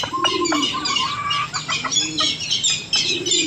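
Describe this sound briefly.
Rural bird chorus: many small birds chirping.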